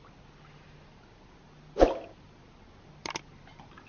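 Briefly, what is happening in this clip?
Wire whisk beating egg and sugar in a glass mixing bowl.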